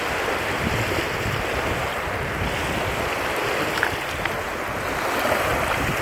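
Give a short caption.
Steady wash of small waves on a lake shore, with wind buffeting the microphone in uneven low gusts.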